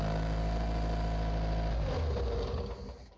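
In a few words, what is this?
car engine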